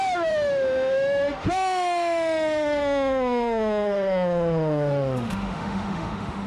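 A boxing ring announcer stretching out a boxer's name: a short held call, then one long call about four seconds long that slowly falls in pitch and fades away.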